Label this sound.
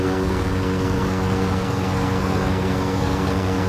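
aircraft engine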